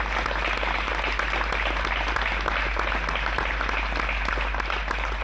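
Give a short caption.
Audience applause: many people clapping together, breaking out at once and holding steady.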